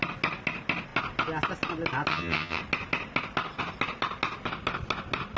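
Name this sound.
carving gouge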